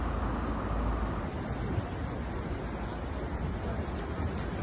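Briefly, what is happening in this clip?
Floodwater rushing and pouring down stairs: a loud, steady rush of water, heard in several pieces.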